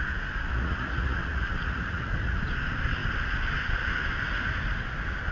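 Wind buffeting an outdoor nest-camera microphone in a snowstorm: a steady low rumble with a hiss over it. A faint high chirp comes about two and a half seconds in.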